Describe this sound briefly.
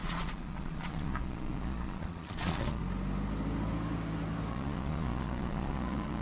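JCB 3DX backhoe loader's diesel engine working under load, revving up and dropping back again and again as the front bucket digs and lifts gravel.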